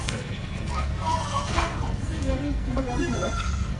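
A goat bleating, with people's voices around it.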